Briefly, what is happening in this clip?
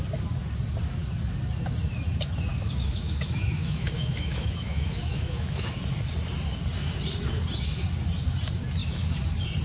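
Steady high-pitched drone of insects, over a constant low rumble.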